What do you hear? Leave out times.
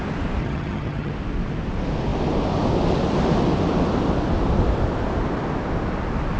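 Sea surf breaking and washing up the beach in swells.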